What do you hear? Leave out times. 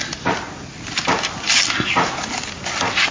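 Dry, stiff wrapping and fresh leaves crackling and rustling in irregular bursts as they are folded and pressed by hand around a leaf parcel.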